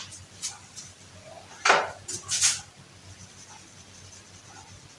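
A few short marker strokes squeaking on a whiteboard, the longest about two seconds in. Otherwise near silence.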